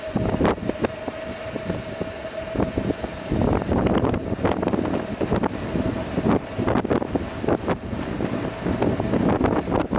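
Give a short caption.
Electric tourist road train in motion, heard on board: a steady hum, with scattered knocks and rattles from the carriage.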